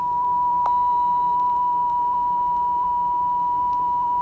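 Television colour-bar reference tone: a single steady, high-pitched sine tone that swells in quickly at the start and then holds unchanged, with a faint click about a second in.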